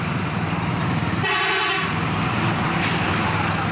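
Auto-rickshaw engine running steadily while driving. A vehicle horn toots once, for about half a second, about one and a half seconds in.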